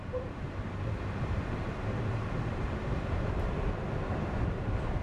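Walt Disney World monorail running, heard from inside the cabin as a steady rumble with a low hum, growing a little louder about two seconds in.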